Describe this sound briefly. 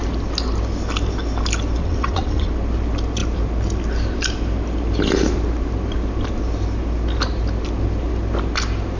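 Close-miked chewing and biting of bakso meatballs with crunchy bone bits, with scattered crisp crunches and clicks over a steady low hum.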